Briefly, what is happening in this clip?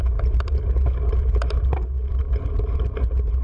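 Wind buffeting an action camera's microphone on a mountain bike riding a rocky dirt singletrack: a steady low rumble with frequent clicks and knocks as the bike rattles over stones.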